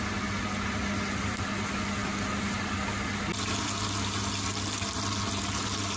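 Hot oil sizzling in a frying pan as papad fry, then as rounds of potato, aubergine and cauliflower shallow-fry. The sizzle gets brighter and a little louder about three and a half seconds in. A steady low hum runs underneath.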